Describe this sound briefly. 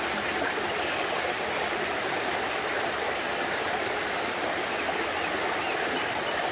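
Shallow mountain stream running over rocks, a steady, even wash of water.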